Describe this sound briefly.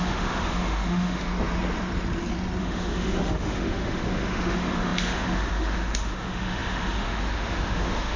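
Steady low engine hum from a nearby motor vehicle, with wind rumbling on the microphone.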